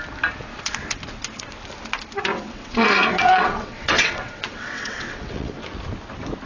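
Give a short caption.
A Charles D. Holmes duplex steam feedwater pump running with loud steam hiss and gushing water, just after being primed.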